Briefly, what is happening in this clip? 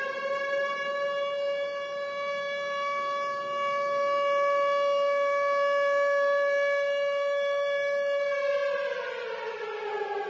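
Tornado warning siren wailing.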